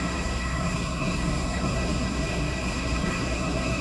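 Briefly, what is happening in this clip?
Parked jet airliner on the apron, running with a steady whine: several fixed high tones over a constant low rumble.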